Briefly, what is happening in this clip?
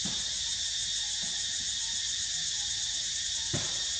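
Steady high-pitched chorus of forest insects, a continuous buzz on several pitches at once.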